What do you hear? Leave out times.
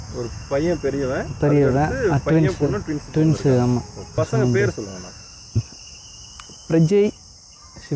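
Steady high-pitched chorus of insects, heard under a man's voice talking in short stretches.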